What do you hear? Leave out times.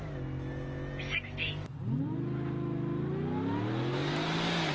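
Whipple-supercharged 5.0 L Coyote V8 of a Ford F-150 accelerating at full throttle, its pitch climbing through each gear and dropping back at every upshift.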